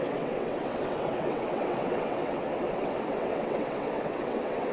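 A wide, rocky river flowing fast through a riffle: a steady rush of water.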